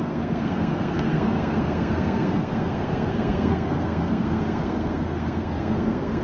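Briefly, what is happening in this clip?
MTR metro train running through an underground station without stopping, heard from the platform behind the screen doors: steady rumbling wheel and running noise.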